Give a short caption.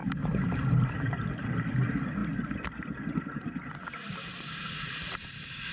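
Scuba diver breathing through a regulator underwater: a bubbling exhale rumbles out.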